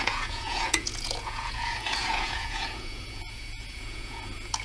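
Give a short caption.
Metal spoon stirring thick, simmering rice pudding in a stainless steel pot while a milk and rice-flour slurry is poured in, with a steady wet churning and small clinks of the spoon against the pot.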